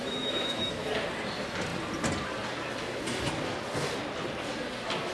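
Metro station ambience: a steady rumble and hiss with indistinct voices in the background, and a short high beep near the start.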